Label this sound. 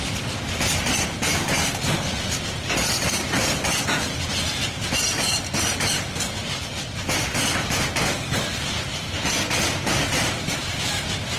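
freight train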